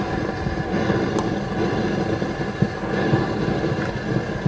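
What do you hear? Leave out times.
Steamed milk pouring from a stainless steel pitcher into a ceramic mug of coffee.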